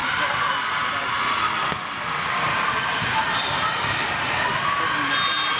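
Volleyball rally in a busy sports hall: a sharp smack of the ball being hit about one and a half seconds in, over a steady din of many voices and balls bouncing.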